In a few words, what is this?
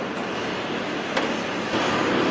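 engine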